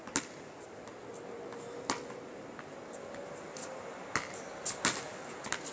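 Basketball bouncing on an asphalt court: single bounces a couple of seconds apart, then a quicker run of dribbles in the second half.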